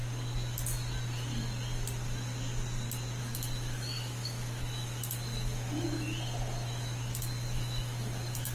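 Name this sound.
keyboard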